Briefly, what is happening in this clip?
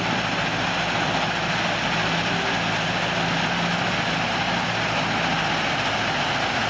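Cat 950M wheel loader's diesel engine working over the steady noise of a running mobile gravel screening plant.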